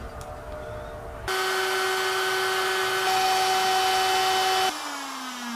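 Plunge router running at a steady high whine while routing the carbon-rod channels in a walnut neck blank, then switched off about four and a half seconds in and spinning down with a falling whine.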